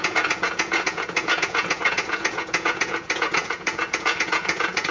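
Boiled potatoes being shaken in a perforated stainless-steel colander set in a pot, rattling and knocking against each other and the metal several times a second. They are tossed to rough up their surfaces before roasting.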